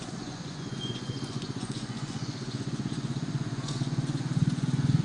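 A motor engine running with a steady, low pulsing hum that grows louder toward the end.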